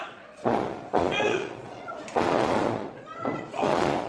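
A pro-wrestling bout in the ring: about four sharp slaps and thuds of strikes and bodies hitting, ringing in a large hall, with shouting voices between them.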